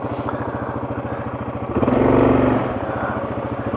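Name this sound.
ATV engine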